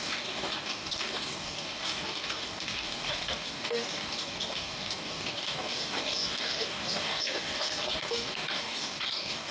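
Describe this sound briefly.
Steady rain falling and dripping, a continuous patter of many small drops.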